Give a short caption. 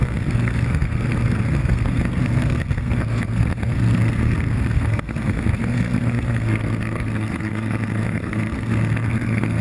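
2.5 Liter Stock inboard hydroplane engine running steadily at high revs at race speed, heard from on board over a rush of wind and water.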